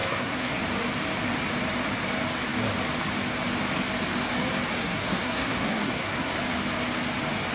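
A steady mechanical hum under an even hiss, unchanging throughout, like a motor or pump running continuously.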